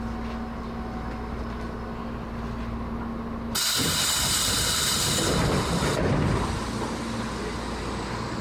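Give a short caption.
Tobu 10030 series electric train standing at a station, heard from inside the car: a steady hum.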